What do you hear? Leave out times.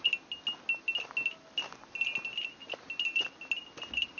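A small metal bell, a hiker's bear bell, jingling over and over in an uneven walking rhythm, with light footsteps crunching on dry twigs and leaf litter.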